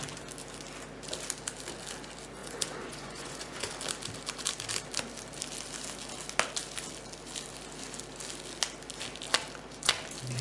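Clear plastic bag crinkling as it is handled and pulled open by hand, with irregular sharp crackles.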